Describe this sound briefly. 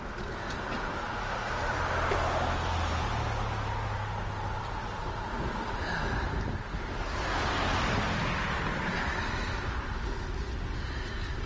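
Steady wind rushing over the microphone of an action camera on a moving bicycle, with the rumble of tyres on asphalt. Several cars pass in the other lane, each a swell of road noise that rises and fades.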